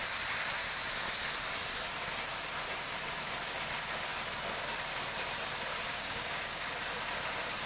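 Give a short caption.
Corn sheller running under load, driven by a small stationary engine that runs steadily, with the dense rattling rush of maize cobs being threshed and kernels pouring from the chute.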